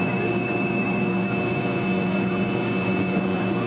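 Airliner's rear-mounted jet engine at takeoff climb power, heard from inside the cabin right beside it: steady engine noise with a low hum and a high whine.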